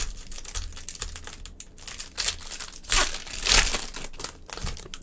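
Foil wrapper of a baseball trading-card pack crinkling and tearing as it is handled and opened by hand: a run of irregular rustles, loudest about three and four seconds in.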